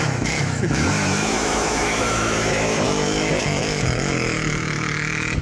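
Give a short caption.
Quad (ATV) engine revving hard while its tyres spin and scrub on the pavement in doughnuts.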